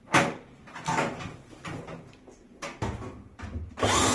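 Knocks and clunks of a kitchen range hood and its fittings being handled and held in place during installation, then near the end a louder, steady noisy sound over a low hum.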